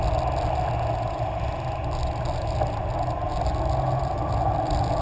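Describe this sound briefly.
Viksund 340 St. Cruz motor cruiser under way, its engine running steadily under a constant rush of water along the hull.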